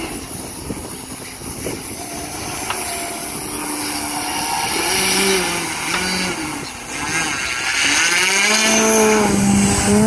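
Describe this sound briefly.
Electric motor and 22x10 propeller of a large radio-controlled Extreme Flight Extra 300, an XPWR motor on a 12-cell battery, buzzing with its pitch rising and falling many times as the throttle is worked up and down.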